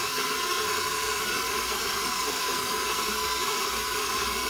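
KitchenAid Professional stand mixer running steadily, its flat beater mixing a wet batter in the steel bowl: an even motor whine over a steady hiss.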